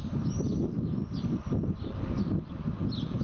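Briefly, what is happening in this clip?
Wind buffeting the microphone of a moving camera, a dense fluttering rumble.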